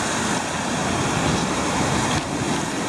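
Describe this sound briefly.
Surf washing onto a pebble beach, a steady rush of waves.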